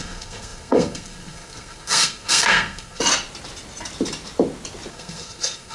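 Handling sounds of a wooden measuring stick and a hot knife against rigid foam insulation panels: a light knock about a second in, two short scraping rubs, the loudest sounds, a little past two seconds in, then a few faint taps as the tool is set on the foam.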